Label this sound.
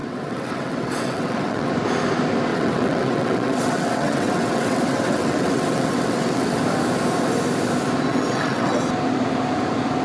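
hammer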